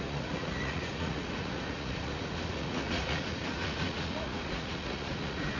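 A train rolling along the track, a steady rumble with a quick run of wheel clacks about halfway through.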